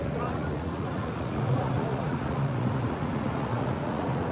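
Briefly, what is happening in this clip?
City street traffic: cars driving past close by.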